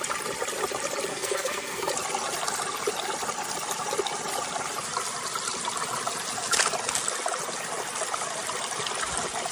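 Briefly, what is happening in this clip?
Shallow running water trickling steadily.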